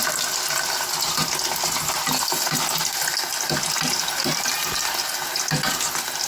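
Raw green banana strips sizzling as they drop into hot oil in an aluminium pot, with frequent sharp pops. A metal ladle stirs them, knocking against the pot, loudest twice near the end.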